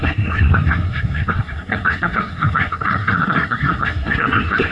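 A group of domestic ducks quacking, a steady run of short quacks several a second.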